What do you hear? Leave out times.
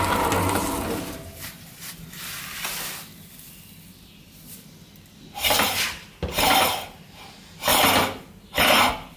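Cast-iron hand-cranked meat grinder being taken apart: after the last of the cranking dies away, the metal retaining ring, perforated plate and cutter blade clink and scrape against the body in short bursts as they are unscrewed and pulled off.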